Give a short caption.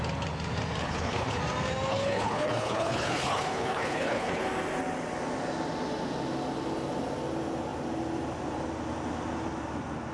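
Claas Jaguar 960 forage harvester running loud, with a high steady whine from its drive.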